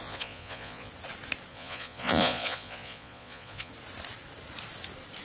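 Steady, high insect chirring, with scattered light ticks and crackles and one louder, sharp knock nearly two and a half seconds in.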